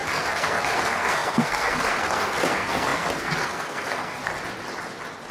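Audience applauding in a lecture hall at the end of a talk: a dense, steady patter of many hands clapping that fades away over the last couple of seconds.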